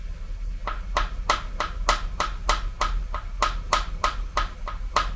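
Sharp metallic clacks, about three a second, starting about a second in, as a part inside the crankcase of a Volvo D67C diesel engine block is worked back and forth by hand through the side inspection opening.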